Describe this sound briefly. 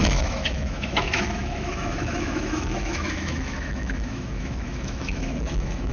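Car engine and road noise heard from inside the cabin while driving, a steady low rumble with a few light clicks and rattles.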